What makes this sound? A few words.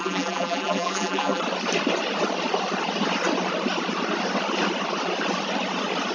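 microphone noise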